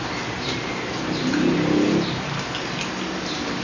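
Close-up eating sounds: small wet clicks and smacks of mouths chewing soft braised pork, scattered all through. About one and a half seconds in there is a brief hummed "mmm".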